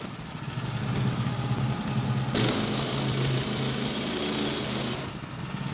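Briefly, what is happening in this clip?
Woodland Mills HM130 Max portable bandsaw mill running, its gasoline engine at speed as the band blade cuts lengthwise through a large old railroad tie.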